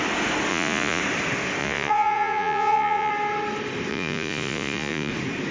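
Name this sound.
train horn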